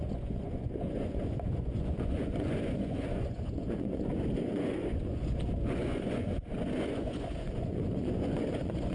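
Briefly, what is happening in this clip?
Wind rushing over a body-mounted camera's microphone while a snowboard scrapes and carves over packed snow.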